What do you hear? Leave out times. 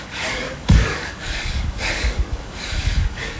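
Quick, heavy breathing of a man mid-workout during a dumbbell snatch set.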